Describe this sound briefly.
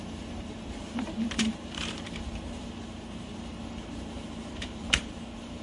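Keys of a Corsair K95 mechanical keyboard clacking as a baby presses and pats at them.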